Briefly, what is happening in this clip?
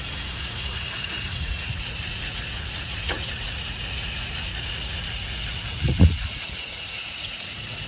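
Garden hose spraying water through an air conditioner's outdoor condenser coil to wash dirt and debris out of the fins, with thumb over the hose end rather than a nozzle.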